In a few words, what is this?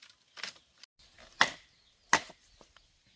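knocking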